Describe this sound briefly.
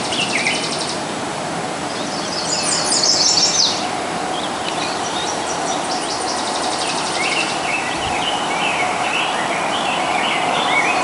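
Wild birds singing: a busy mix of chirps.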